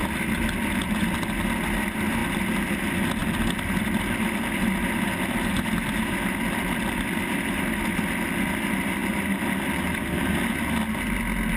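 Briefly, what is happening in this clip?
Off-road vehicle engine running under load while driving over sand dunes.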